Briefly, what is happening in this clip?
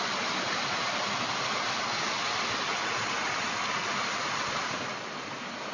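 Mountain valley stream.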